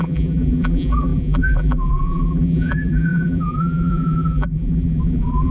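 A person whistling a tune in short held notes that step up and down, over a loud steady low rumble, with a few sharp clicks.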